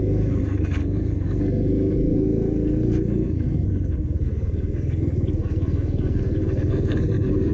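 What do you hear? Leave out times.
Motorcycle engine running while riding along a rough dirt track, its pitch shifting with the throttle, with a few brief knocks from bumps.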